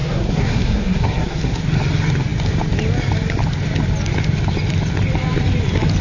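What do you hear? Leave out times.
Footsteps of runners jogging past on a grass-and-dirt track, an irregular patter of footfalls over a steady low rumble, with indistinct voices in the background.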